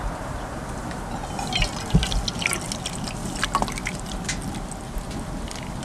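Tea poured from a stainless steel pot into steel mugs, with soft trickling and dripping splashes.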